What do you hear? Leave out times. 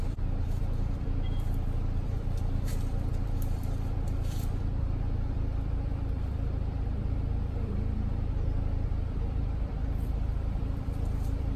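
Vehicle engine idling.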